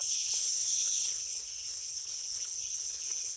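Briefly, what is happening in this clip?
Insects shrilling steadily in high-pitched chorus, swelling louder a few times.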